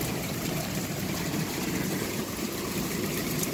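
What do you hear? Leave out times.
Small hail mixed with rain falling on a wooden deck and pergola.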